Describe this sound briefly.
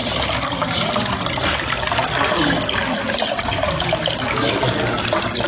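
Water trickling and splashing steadily into a stone fountain trough.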